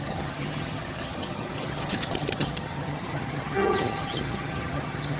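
Steady street traffic noise, with a quick run of sharp clicks a little before halfway and one short pitched beep about three and a half seconds in.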